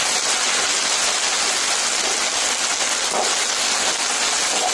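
Shrimp, tomato and green pepper sauce sizzling in a frying pan with a steady hiss, and a couple of faint knocks from the stirring utensil against the pan in the second half.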